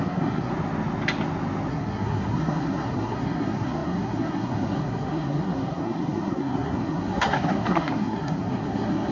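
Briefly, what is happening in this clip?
JCB backhoe loader's diesel engine running as the backhoe digs.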